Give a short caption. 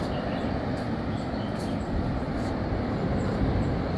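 Steady low rumble of wind on the microphone, with a few faint high chirps.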